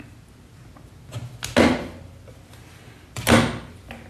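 Hand tools and a power adapter's cable handled on a desk: two sharp clicks about a second and a half apart, the first likely side cutters snipping through the adapter's low-voltage cable.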